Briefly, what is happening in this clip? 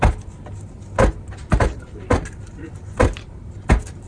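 A knife cutting along a raw broomtail wrasse fillet on a wooden cutting board.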